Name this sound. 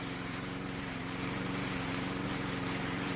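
motor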